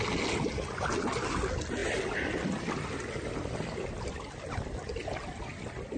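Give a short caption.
Small waves lapping and splashing close to the microphone.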